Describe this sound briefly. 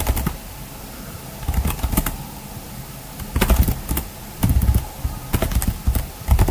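Typing on a computer keyboard: uneven runs of quick key clicks with brief pauses between them.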